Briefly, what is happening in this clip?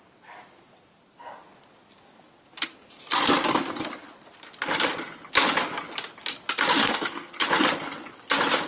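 Honda Spree NQ50's 49 cc two-stroke engine being kickstarted again and again.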